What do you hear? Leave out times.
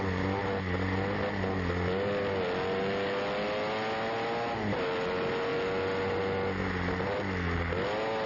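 Triumph Thunderbird 650cc parallel-twin engine of a racing sidecar outfit, heard onboard at full race pace.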